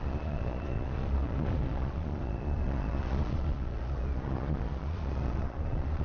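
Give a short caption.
Small aluminium boat running fast under its tiller-steered outboard motor through choppy sea: a loud, steady rush of engine, water and wind buffeting the microphone.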